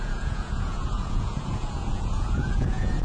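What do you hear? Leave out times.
An emergency-vehicle siren wailing.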